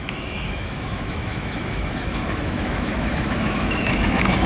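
Indian Railways ALCO diesel locomotive approaching, its engine rumble growing steadily louder as it nears. Near the end its horn starts to sound.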